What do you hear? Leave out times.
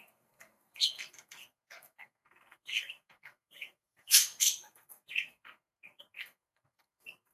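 Two budgerigars chirping and chattering: a busy, irregular run of short, high calls, with now and then a much louder, sharp call.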